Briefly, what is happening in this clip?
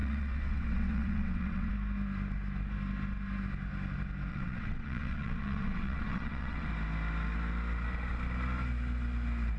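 Onboard sound of a Ducati motorcycle's engine running hard on a race track, with wind rush over the microphone.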